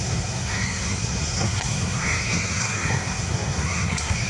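Outdoor ambience: a steady low rumble, with several short, level high-pitched whistling tones and two sharp clicks, one near the middle and one near the end.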